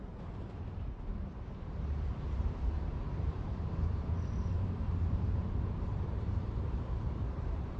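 Wind buffeting the microphone: a steady low rumble that grows louder about one and a half seconds in.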